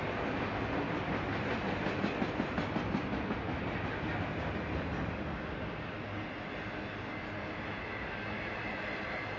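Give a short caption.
Freight train rolling past, its wheels clattering on the rails.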